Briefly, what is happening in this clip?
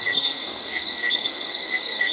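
Steady repeated chirping of a night-calling animal.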